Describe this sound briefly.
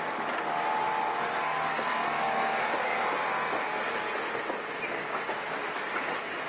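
Passenger cars of the Napa Valley Wine Train rolling past close by. Their steel wheels make a steady rumble and rattle on the rails.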